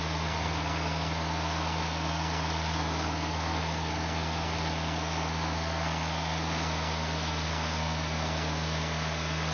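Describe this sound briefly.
TimberKing 2020 portable bandsaw mill's engine running at a steady speed, with no change in pitch.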